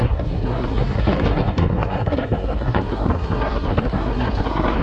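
Wind buffeting the microphone of a moving motorcycle, a steady rushing roar with the bike's engine and road rumble underneath.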